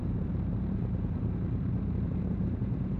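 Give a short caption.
Motorcycle engine idling steadily at a standstill, an even low note with no revving.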